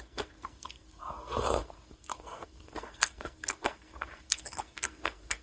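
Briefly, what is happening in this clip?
Close-miked eating.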